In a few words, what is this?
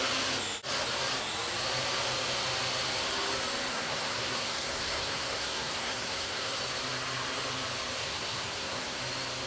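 quadcopter drone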